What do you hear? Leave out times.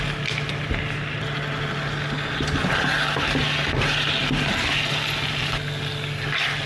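Rendang spice paste frying in oil in a stainless steel pot, sizzling.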